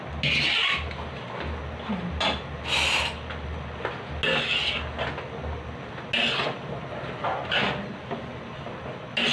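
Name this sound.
wok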